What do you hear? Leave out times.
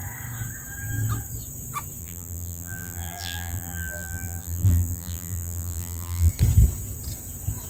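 Birds chirping and calling now and then.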